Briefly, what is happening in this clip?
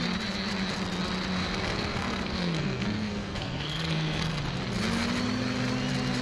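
Quadcopter's electric motors and propellers humming in flight. Several low tones slide up and down separately as the motor speeds are varied to steer and hold the craft, over a high whine and a rushing noise.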